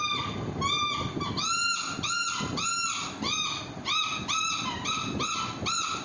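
Small plastic toy whistles blown by young children in a string of short toots, about two a second. Each toot bends up and back down in pitch. The tooting stops about six seconds in.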